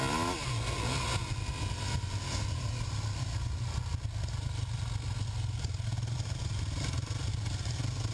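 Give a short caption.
Dirt bike engine running close up while riding a trail, the revs rising and falling.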